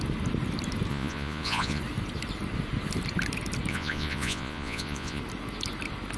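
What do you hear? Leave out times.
Raw chicken breast pieces being washed by hand in a bowl of water: steady sloshing and splashing with small wet clicks.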